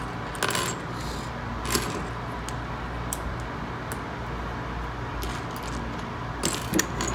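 Loose plastic Lego pieces clicking and rattling as they are picked from a pile and fitted together: scattered sharp clicks, with a busier cluster of clicks near the end.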